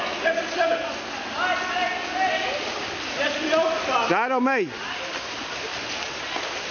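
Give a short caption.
Voices shouting and calling in an echoing indoor pool hall, over a steady hiss of splashing water.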